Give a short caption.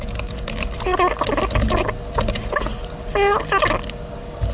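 Computer keyboard typing in irregular runs of keystrokes, with a few brief voice sounds from the typist and a faint steady hum.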